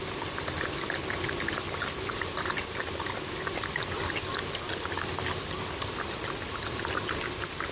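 Dogs eating: faint chewing, heard as many small irregular clicks.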